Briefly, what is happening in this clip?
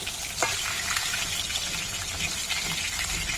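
Hot mustard oil sizzling and crackling in a kadai as pieces of fried aar fish are lifted out with a steel spatula. A few sharp clicks of the spatula against the pan.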